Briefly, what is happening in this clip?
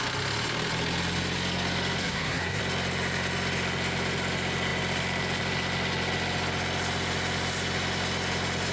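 Brush truck's fire pump engine running.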